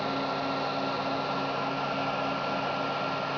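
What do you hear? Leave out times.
Hemp-lime spraying rig running steadily as the mix is blown through the hose and out of the nozzle: a constant machine hum and whine over a loud hiss of air and spray.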